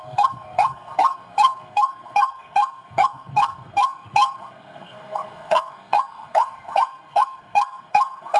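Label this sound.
waterhen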